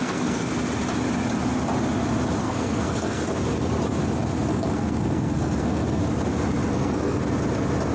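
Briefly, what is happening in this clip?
Tractor-driven rice thresher running steadily: a continuous mechanical din of the spinning threshing drum and the tractor's engine, with grain and straw passing through.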